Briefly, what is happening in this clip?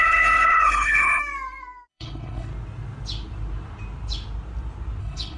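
A grey cat's long, drawn-out meow.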